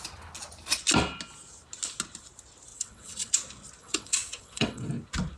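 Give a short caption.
Kitchen scissors snipping the antennae off raw prawns, with the prawns handled over a stainless steel bowl: short, sharp snips at irregular intervals.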